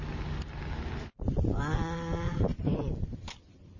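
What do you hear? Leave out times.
A red London single-deck bus's engine running steadily as it drives past.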